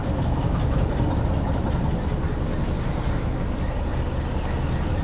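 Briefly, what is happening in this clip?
Motor-driven stone edge-runner mill running: a large vertical millstone rolling round its circular stone bed, a loud, steady mechanical noise with a few brief clicks.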